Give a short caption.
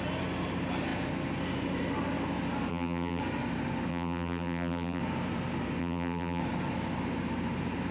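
Steady, loud low drone of trains standing in a subway station: a rail grinder idling on the next track and an R46 subway car waiting at the platform.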